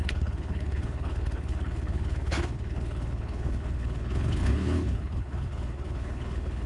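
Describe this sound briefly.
2008 Polaris RZR 800's twin-cylinder engine idling steadily.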